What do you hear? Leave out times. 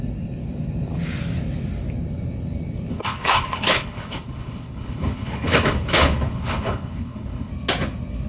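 Handling noises.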